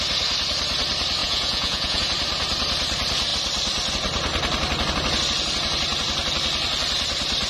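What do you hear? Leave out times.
A stationary engine runs steadily, driving a large circular saw blade that is ripping a log lengthwise, with the hiss of the blade cutting wood over the engine's beat.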